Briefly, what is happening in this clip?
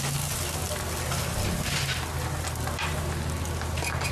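Metal grill tongs clinking and scraping against a charcoal kettle grill's cooking grate and a metal platter as steaks are lifted off, with a few sharp clinks.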